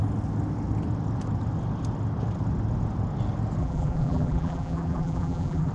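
A boat motor running with a steady low hum.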